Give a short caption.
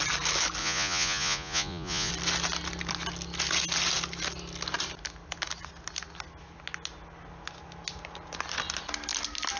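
Plastic courier mailer and plastic packaging bags crinkling and tearing as they are opened by hand.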